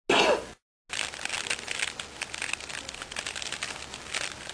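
A short, loud cough, then the steady crackle of a small fire, thick with tiny snaps.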